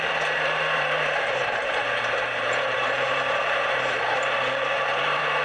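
Dirt-track race car's engine heard from inside the cockpit over a dense mechanical rattle of the car. The engine note dips about one and a half seconds in, then climbs steadily as the car picks up speed.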